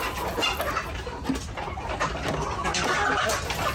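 Chickens and other birds calling softly in a hen house, with a few light clicks.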